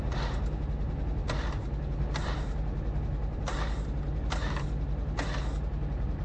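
Off-road side-by-side engine idling, a steady low drone, with a short hissy rasp repeating about once a second over it.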